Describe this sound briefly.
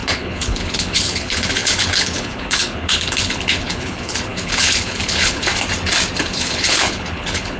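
Trading-card pack wrapper crinkling and tearing as it is ripped open by hand.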